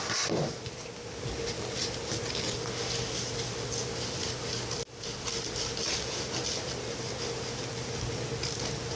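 Pokémon trading cards being handled and sorted by hand: soft, scattered flicking and rustling of card stock, with one louder rustle or bump about half a second in. A steady faint hum runs underneath.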